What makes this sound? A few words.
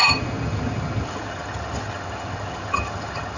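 spoon and glass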